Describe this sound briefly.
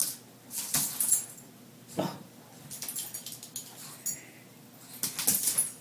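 Two small dogs playing on a tile floor.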